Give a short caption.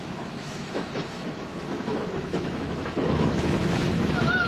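R17 subway car moving along the track, heard from inside its cab.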